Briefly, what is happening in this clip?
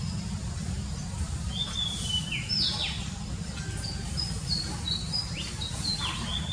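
Oriental magpie-robin singing.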